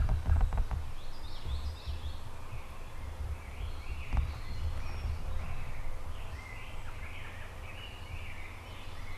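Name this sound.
wild turkey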